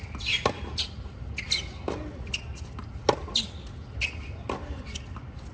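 Tennis rally on a hard court: sharp pops of the ball off racket strings and the court, a little over a second apart, with short squeaks of tennis shoes on the hard court between the hits.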